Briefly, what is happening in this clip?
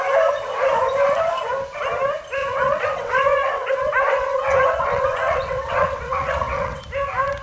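A pack of beagles baying on a rabbit's track, many voices overlapping in a steady chorus.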